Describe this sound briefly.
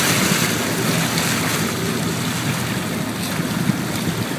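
Wind and sea water washing around a sportfishing boat over a low, steady engine rumble.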